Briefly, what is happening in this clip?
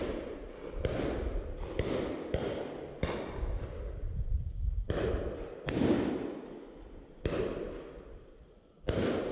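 Shotguns on a driven game shoot firing a steady run of about fifteen shots, singles and quick doubles.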